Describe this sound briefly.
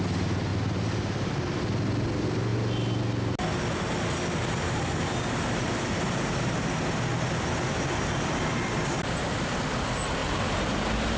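City street traffic: the engines of passing cars and buses running steadily.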